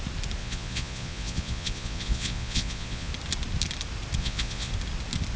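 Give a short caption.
Small wood fire crackling faintly, with irregular sharp pops and snaps over a low rumble.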